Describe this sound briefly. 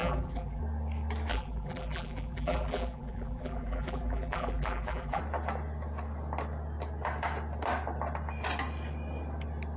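Aluminium sliding window sash and frame being handled and its wheels adjusted: irregular light metallic clicks, taps and knocks, louder at times, over a steady low hum.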